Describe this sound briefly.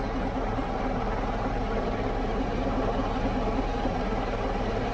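2006 Subaru Impreza 2.5L flat-four idling in third gear with the wheels off the ground, the transmission, driveshaft and axles turning with a steady drone. Its whine is what the owners trace to a worn rearmost transmission bearing, where the driveshaft enters the transmission.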